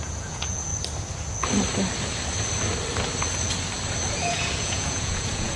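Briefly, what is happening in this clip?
Rainforest insects keep up a steady, high-pitched trill.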